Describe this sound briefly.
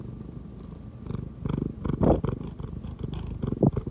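Orange tabby cat purring steadily close to the microphone, a low continuous rumble.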